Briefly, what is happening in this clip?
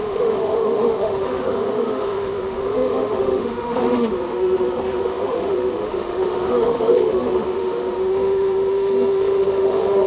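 Honeybees humming inside the hive: a dense, steady buzz from many bees on the comb close to the microphone.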